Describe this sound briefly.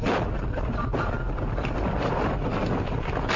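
Car crashing off the road into deep snow, heard from inside the cabin: a loud, steady rumble with a few sharp knocks and thuds.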